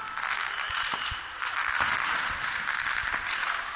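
Fireworks and firecrackers going off across a city at the New Year, a continuous crackling and popping with a few sharper bangs: near the start, about two seconds in, and about three seconds in.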